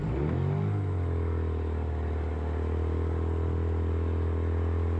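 Small outboard motor on a jon boat revving up over the first second, then running at a steady pitch as the boat moves under way.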